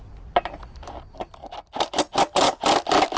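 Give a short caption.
Cordless Milwaukee M18 3/8-inch impact wrench hammering on the bolts of a steel battery tray to loosen them. It is triggered in a string of short bursts that run together into a longer one, stops for a moment.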